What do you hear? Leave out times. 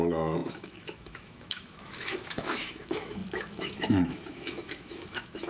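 Close-miked biting, tearing and chewing of a tomahawk ribeye steak held by the bone: wet smacking and clicking mouth sounds.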